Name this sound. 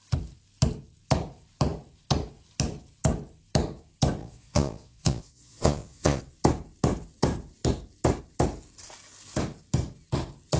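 knife chopping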